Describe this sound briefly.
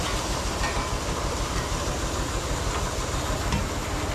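Grain sliding and pouring out of a tipped trailer box onto a heap: a steady rushing hiss over a low, even rumble, with a few faint ticks of kernels.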